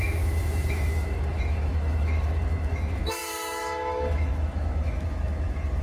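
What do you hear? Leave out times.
Norfolk Southern diesel locomotives passing close by, their engines running with a deep steady rumble that grows louder as they draw near. A bell rings steadily through the first part.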